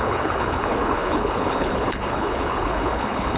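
Shallow creek water running over rocks: a steady rushing. A single sharp click about one and a half seconds in.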